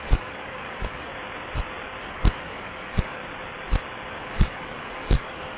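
Radio pulses of the pulsar B0329+54 converted to audio: a regular train of low thumps, about three every two seconds, some stronger and some weaker, over a steady hiss.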